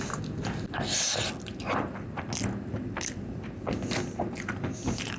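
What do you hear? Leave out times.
Close-miked eating of Indian sweets: biting and chewing with many short mouth clicks, and a few louder moments.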